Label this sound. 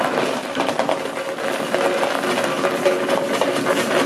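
steam roller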